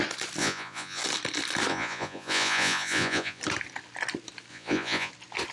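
Plastic bubble wrap crinkling and rustling as hands handle and pull at it around a box, a dense run of irregular crackles.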